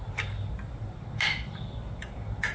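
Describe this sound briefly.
A few sharp metallic clicks as the chrome air-cleaner cover and its hardware are handled and fitted.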